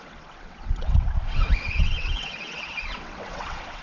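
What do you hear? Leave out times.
Shimano Ultegra spinning reel being cranked in three short bouts as a hooked perch is pumped toward shore, each bout a wavering whirr from the reel.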